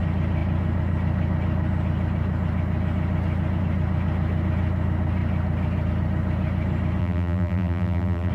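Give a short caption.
Narrowboat's diesel engine running steadily at low revs as the boat cruises, an even low beat with no change in speed.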